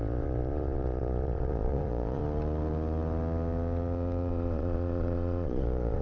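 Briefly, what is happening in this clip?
Bajaj Pulsar NS200's single-cylinder engine, breathing through a newly fitted aftermarket exhaust, pulling under way.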